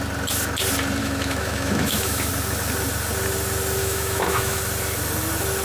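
Airbrush air compressor running with a steady hiss of air and a low hum whose faint tone comes and goes. A few light clicks and taps from handling at the bench.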